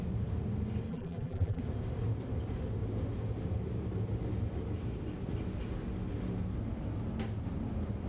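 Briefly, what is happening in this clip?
Stockholm Spårvägar A31 tram 333 pulling away from inside the car.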